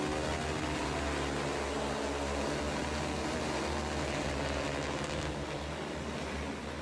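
A DJI multi-rotor agricultural spreading drone flying close overhead, its propellers humming steadily, with a pitch that shifts as it manoeuvres. The sound grows quieter over the last couple of seconds as the drone moves away.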